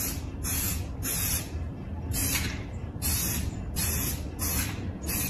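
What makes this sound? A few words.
spray paint can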